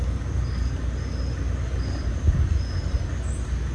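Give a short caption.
Outdoor street ambience: a steady low rumble.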